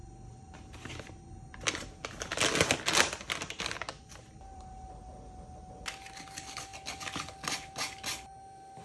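A foil-and-plastic repair-kit pouch crinkling loudly as it is handled, a couple of seconds in. From about six seconds in comes a rapid run of short scratchy strokes: an abrasive pad scuffing the rubber sidewall of a knobby tyre to prepare it for a patch. A faint steady high tone hums underneath.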